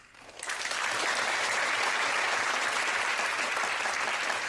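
Audience applauding, the clapping building up about half a second in and then holding steady.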